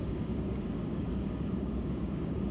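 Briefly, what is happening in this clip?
Steady jet engine and airflow noise inside the cabin of an Embraer 195-E2 climbing after takeoff, heard from a window seat beside the wing. It is mostly a deep, even rumble with a faint steady whine above it.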